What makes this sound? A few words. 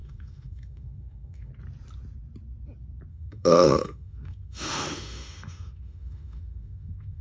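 burp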